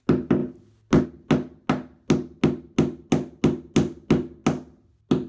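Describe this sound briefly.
Hammer striking the handle of a screwdriver wedged in a notch of a corroded bathtub drain flange, driving it round to unscrew the drain. A few light taps first.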